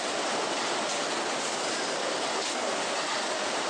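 Automatic shrink-wrap bundling machine for ice cream tubs running: a steady rushing noise with a few faint clicks from its moving parts.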